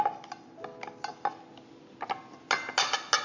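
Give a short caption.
Knife and ceramic plate clattering on a wooden chopping board: a string of sharp knocks and short ringing clinks.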